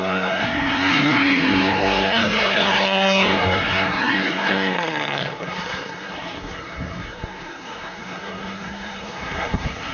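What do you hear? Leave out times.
Radio-controlled T-28 Trojan model airplane's motor and propeller running in flight.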